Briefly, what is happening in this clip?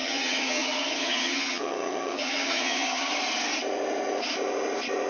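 1/16-scale Taigen RC M4A3(76) Sherman tank driving in several short spells. Its drive gearboxes and tracks whir noisily each time it moves, over the recorded engine sound from its onboard speaker, which rises in pitch while it drives. The main drive runs with good strong power.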